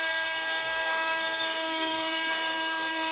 Sound effects > Objects / House appliances
TOOLPowr-Samsung Galaxy Smartphone, CU Saw, Paddle, Start, Cut Wall, Buzz, Turn Off Nicholas Judy TDC
A paddle saw starting, cutting wall and turning off.